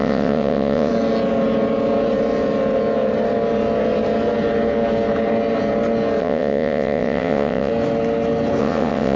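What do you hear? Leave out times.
15 hp outboard motor on a small racing boat running at high revs.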